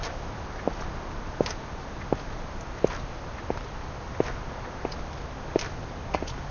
kroki-po-chodniku
[pl] Wczesna wiosna, kroki w męskim obuwiu na chodniku betonowym.
V4V
[eng] Early spring, steps in men's shoes on a concrete pavement.
V4V rulez
walks, kroki